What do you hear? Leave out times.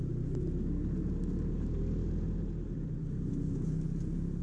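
Snowmobile engine running steadily while under way.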